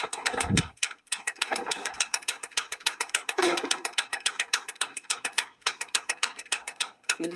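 Ratchet wrench clicking rapidly and evenly, about ten clicks a second, as a tight bleed fitting on a tractor's diesel fuel filter is worked to let air out of the fuel system.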